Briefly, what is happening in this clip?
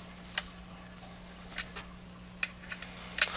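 Light, irregular clicks and ticks of a small metal tool turning the hinge screw of a plastic SmartiPi Touch case stand to tighten it.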